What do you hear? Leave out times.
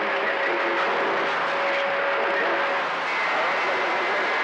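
CB radio receiver on channel 28 (27.285 MHz) giving out steady band static and hiss from skip conditions.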